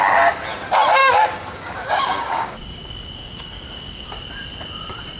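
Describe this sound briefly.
Flamingos honking.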